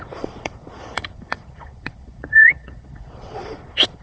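A short, sharp, rising whistle close by, about two and a half seconds in, calling the dog, with a couple of faint clicks about a second before it.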